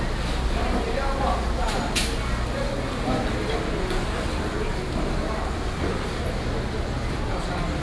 義成黃昏市場, Taiping Dist., Taichung City - dusk market
in the dusk market, Traffic sound, vendors peddling, Binaural recordings, Sony PCM D100+ Soundman OKM II